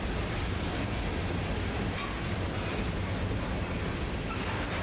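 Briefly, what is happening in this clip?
Norfolk Southern freight train's tank cars, covered hoppers and boxcars rolling steadily past close by, a continuous rumble and clatter of steel wheels on the rails.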